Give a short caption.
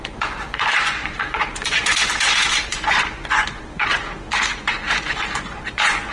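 Dry pet kibble clattering as it is dropped by hand into the compartments of a plastic puzzle slow feeder, with irregular clicks of pellets and plastic pieces.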